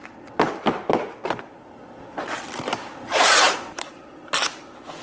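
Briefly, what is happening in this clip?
PVC sheet being handled on a CNC router table, with scattered taps, clicks and rustles.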